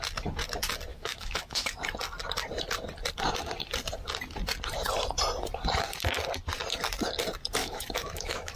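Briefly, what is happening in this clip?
Close-miked crunching and chewing of hard sesame-seed candy, mixed with foil wrappers crinkling and tearing as they are peeled off.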